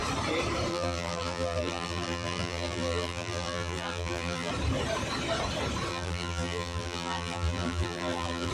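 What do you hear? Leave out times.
Bus engine idling low and steady, heard from inside the cabin, with people talking indistinctly in the background.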